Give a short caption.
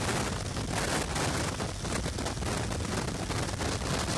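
Rushing wind buffeting the helmet-camera microphone at the open door of a jump plane in flight, mixed with the plane's engine noise.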